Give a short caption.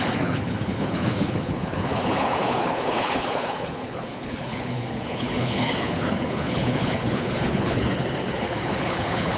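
A long container freight train passes close by, its wagons' wheels clacking over the rail joints in a steady rhythm.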